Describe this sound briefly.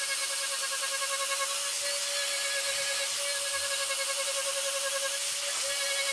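Electric rotary tool with a ball-shaped carbide burr, running at a steady high-pitched whine as it cuts a row of small dimples into a wooden surface.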